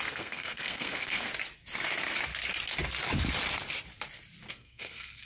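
Brown kraft packing paper crumpling and rustling as it is handled and pulled away, in irregular crackly bursts that die down near the end.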